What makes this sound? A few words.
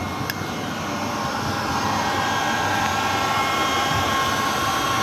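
machine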